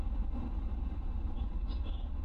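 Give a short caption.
Electric commuter train running along the track, heard from inside the driver's cab: a steady, loud low rumble of wheels on rail.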